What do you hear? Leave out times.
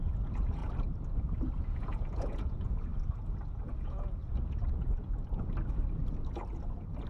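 Wind buffeting the microphone in a steady low rumble, with choppy water slapping and splashing against the side of a small john boat.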